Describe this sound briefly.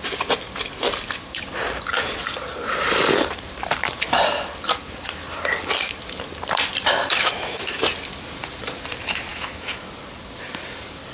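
Close-up eating sounds: chewing and biting, including a bite into a pan-fried dumpling, with many short sharp clicks and crunches throughout.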